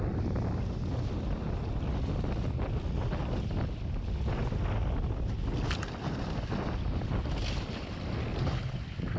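Heavy wind buffeting on the microphone over the rush of water and spray along the hull of a Scow Moth dinghy sailing fast through chop. A few sharper splashes stand out about five and a half seconds in and near the end.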